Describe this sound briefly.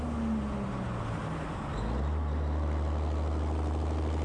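Peterbilt 362 cabover semi's diesel engine pulling through the gears, heard from the trailer behind the cab. The engine note falls sharply at each of four upshifts, with steady pulling between them, over a rush of wind and road noise.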